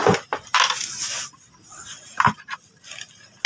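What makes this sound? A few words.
fish flapping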